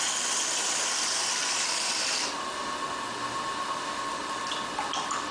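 A tool cutting into soft clay on a spinning potter's wheel makes a steady scraping hiss that stops abruptly about two and a half seconds in. After that only the wheel's steady hum remains, with a few light clicks near the end.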